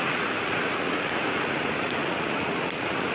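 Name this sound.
ocean surf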